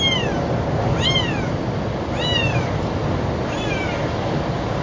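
Tabby kitten meowing four times, high calls a second or so apart, each rising then falling in pitch, the last one fainter. The kitten is calling for its mother.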